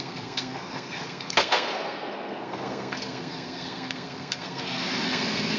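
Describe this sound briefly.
Engine running steadily.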